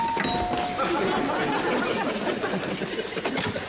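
Two-tone doorbell chime, a single falling ding-dong right at the start, followed by a few seconds of noisy commotion.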